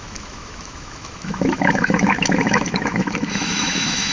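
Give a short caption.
Scuba diver's exhaled bubbles from a regulator, heard underwater: two long bubbling bursts.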